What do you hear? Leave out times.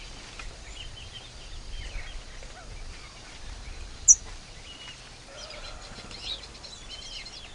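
Outdoor birdsong: many small chirps all through.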